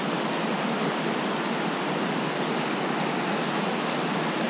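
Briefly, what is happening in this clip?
Small creek running over a shallow riffle: a steady, even rush of water with no change.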